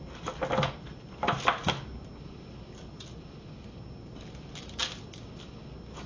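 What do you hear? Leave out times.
Dry rub being shaken from a spice shaker onto beef ribs and rubbed in by hand in a disposable aluminium foil pan. It comes as short bursts of shaker rattle, rubbing on the meat and foil crinkle, about six of them, unevenly spaced.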